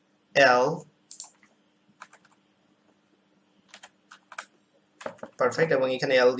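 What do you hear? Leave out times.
Computer keyboard typing: separate, spaced-out keystrokes as characters, quotation marks and commas are entered one at a time. A faint steady hum runs underneath.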